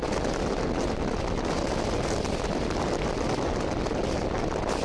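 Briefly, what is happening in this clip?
Steady road and wind noise of a car driving along the track, an even rushing sound with no distinct engine note.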